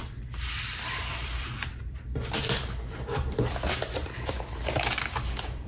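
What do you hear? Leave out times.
Hands handling a cardboard LP jacket and its paper inner sleeve on a tabletop: rustling, sliding and light taps, as a 180g red vinyl record is slid out of the sleeve.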